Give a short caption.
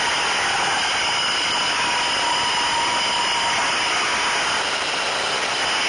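Dirt bike engine running steadily under way, close and loud, with no change in revs.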